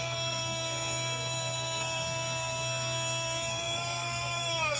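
A football commentator's long, drawn-out goal cry. One steady held note lasts about five seconds, then falls in pitch near the end as it runs into speech, over a steady low hum.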